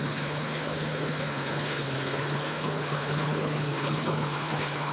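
Ford pulling tractor's diesel engine running flat out at a steady pitch under full load as it drags the weight-transfer sled.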